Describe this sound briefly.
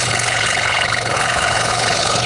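Scroll saw running, its blade cutting thin 1/8-inch Baltic birch plywood.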